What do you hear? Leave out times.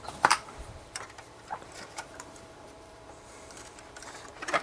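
Scattered sharp clicks and light knocks from handling a radio's circuit board and plastic chassis on a workbench.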